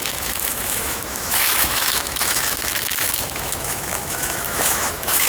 Wet zones, Pavia, Italy - Grounding on the dead leaves
few steps barefoot on oak dead leaves, acorns and brushes